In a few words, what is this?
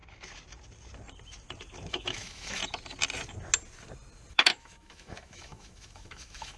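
hand tools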